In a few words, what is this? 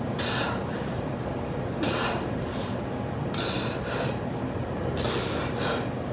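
breathing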